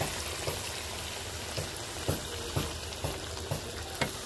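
Chicken curry with potatoes sizzling and bubbling in a pan, a steady hiss broken by sharp, irregular ticks about twice a second.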